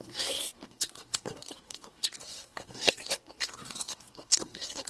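Close-up eating sounds of a lamb marrow bone: short, irregular wet smacks, sucks and chewing clicks as the marrow is sucked out and chewed.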